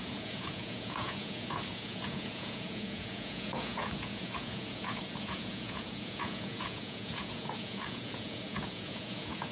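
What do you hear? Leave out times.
Santoku knife mincing garlic on a cutting board.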